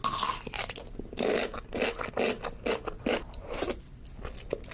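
Close-miked crunchy bite into a large chunk of yellow pickled radish, then loud crunching as it is chewed, about two crunches a second, fading to softer chewing near the end.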